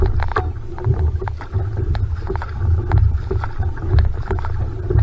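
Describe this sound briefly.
Single-blade paddle strokes driving an outrigger canoe (va'a) at a steady race pace: the blade catches and splashes, and water rushes along the hull over a constant low rumble.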